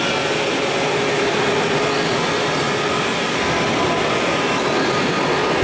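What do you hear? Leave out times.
Overhead crane running as it carries a steel truck-scale deck, a loud, steady clatter and hum with faint high whining tones.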